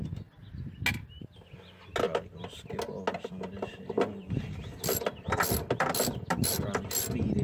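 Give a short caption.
Hand ratchet wrench clicking as bolts on the fuel-pump access flange of a car's fuel tank are backed out. The clicks come in runs of rapid strokes with short pauses between them.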